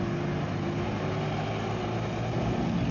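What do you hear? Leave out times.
Road traffic with vehicle engines running.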